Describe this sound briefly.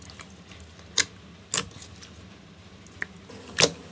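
Hands squeezing and pulling apart a crumbly green slime, with dense crackling and tearing.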